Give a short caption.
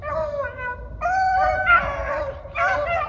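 A pack of beagles baying, several dogs giving long drawn-out bawls that overlap one another.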